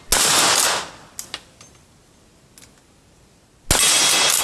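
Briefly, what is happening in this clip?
Cowboy action shooting stage.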